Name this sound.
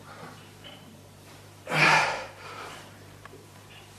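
breathing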